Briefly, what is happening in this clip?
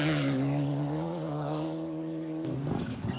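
Rally cars, among them Subaru Imprezas and a Mitsubishi Lancer Evolution, passing one after another on a gravel stage, about four in all. Each engine revs hard and climbs through its gears as the car accelerates out of the corner.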